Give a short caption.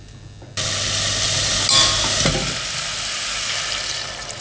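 Beef and butter sizzling in a stainless steel saucepan.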